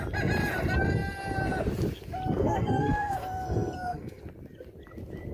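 Two long, drawn-out crowing calls from farm poultry, one after the other, each held on a steady high note for about two seconds.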